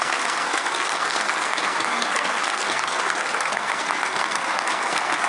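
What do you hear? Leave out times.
Stadium crowd applauding steadily, a dense, even patter of many hands clapping.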